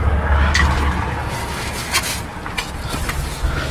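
Handling sounds as thin metal cut-off discs are picked up by hand: a sharp click about a second in, then soft rustling and a few faint clicks.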